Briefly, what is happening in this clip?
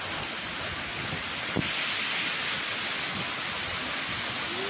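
Steady rush of a mountain waterfall, an even hiss of falling water.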